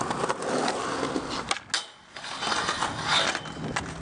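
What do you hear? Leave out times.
Skateboard wheels rolling over concrete.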